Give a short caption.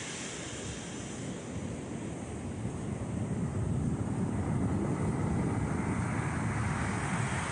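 Surf breaking and washing up a sandy beach in a steady hiss that swells and eases as waves come in, with wind buffeting the microphone.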